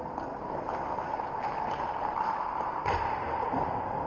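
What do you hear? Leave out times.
Ice-rink sounds: skate blades scraping on the ice.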